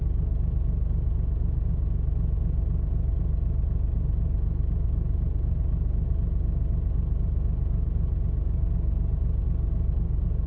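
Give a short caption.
Mitsubishi Fuso Aero Star (KL-MP35JM) city bus engine running steadily, heard from inside the bus, with an even, unchanging note and no rise or fall in revs.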